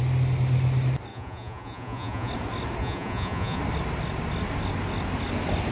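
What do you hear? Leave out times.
Crickets chirping in a steady pulsing rhythm with a continuous high insect trill, over the even rush of a swollen creek.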